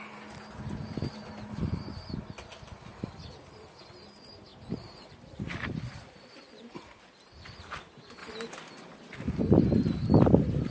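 Pigeons' wings flapping in flight, a rough flutter that grows loudest near the end, with faint high bird chirps above it.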